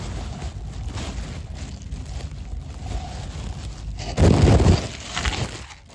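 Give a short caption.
Plastic carrier bag rustling and crinkling as it is handled.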